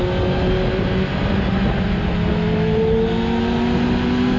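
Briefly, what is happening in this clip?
600 cc inline-four sport bike engine under way.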